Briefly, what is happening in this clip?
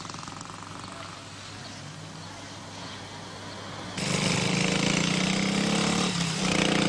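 Small motorcycle engine running.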